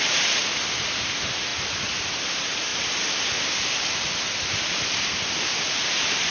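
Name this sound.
ocean waves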